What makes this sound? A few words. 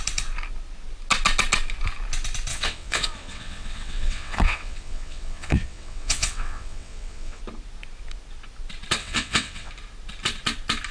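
paintball marker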